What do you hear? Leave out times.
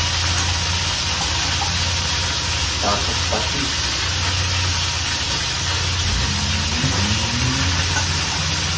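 Chicken frying in oil in a pot, a steady sizzle, over a low steady hum.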